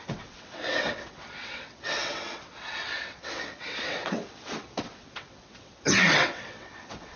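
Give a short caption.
Heavy, laboured breathing of a man doing burpees without rest.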